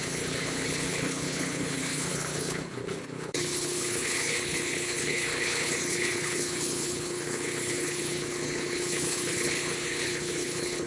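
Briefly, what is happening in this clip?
Gas-engine pressure washer (Husqvarna PW3200) running steadily under load while a snow foam cannon sprays, a hiss of spray over the engine note.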